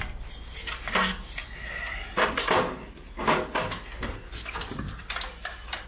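A short soft rub of a paint roller at the start, then a run of irregular knocks and clatters as the roller pole and other gear are handled and set down. The loudest knock comes about two and a half seconds in.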